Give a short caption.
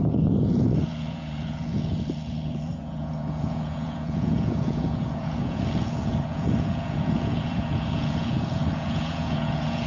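Kubota L5018VN tractor's four-cylinder 50 hp diesel engine running steadily under load while pulling a rotary tiller through dry rice stubble.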